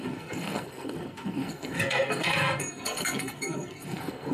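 Hand-milking into a steel bucket: streams of milk squirting from the teats into the milk already in the pail, with light metallic clinks. A louder noisy burst comes about two seconds in.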